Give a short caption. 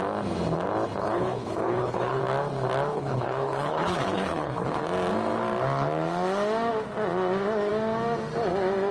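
Competition cars' engines at a tarmac rallysprint.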